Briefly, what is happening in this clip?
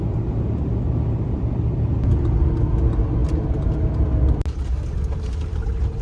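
Road and engine noise inside the cabin of a moving Ford van: a steady low rumble that shifts in tone a few times.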